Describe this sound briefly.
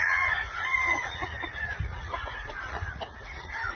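Many penned roosters crowing one after another, some overlapping, with clucking between the crows.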